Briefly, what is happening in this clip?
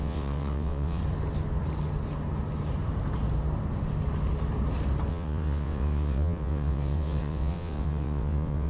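Wind buffeting the microphone in a steady low rumble, with faint scattered ticks over it.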